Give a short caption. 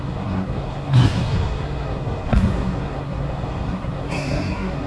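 A volleyball being played.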